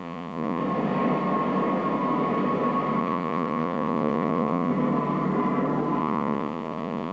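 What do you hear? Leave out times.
Short Seamew's single Armstrong Siddeley Mamba turboprop engine running in flight, a steady drone with a high whine.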